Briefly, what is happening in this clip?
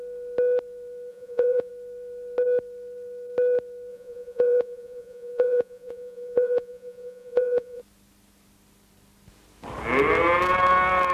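Video countdown leader.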